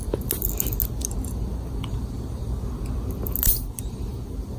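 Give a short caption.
Small stainless steel fingernail clipper cutting a cat's claw.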